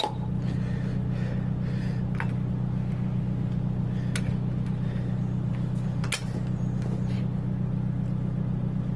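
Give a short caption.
Steady low hum of an idling car engine, with a few sharp plastic clicks and knocks from a telescoping snow brush being handled.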